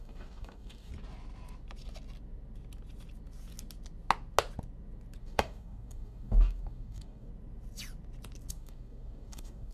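Trading cards being handled between announcements: scattered short clicks and light scraping, with a soft thump about six and a half seconds in.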